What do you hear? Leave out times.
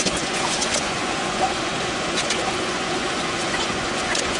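A large pot of water heating on a stove toward the boil: a steady rushing hum with scattered small ticks and pops as bubbles form.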